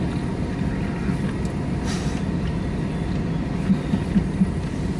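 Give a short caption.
Steady low hum of a car cabin under faint chewing of a mouthful of burrito.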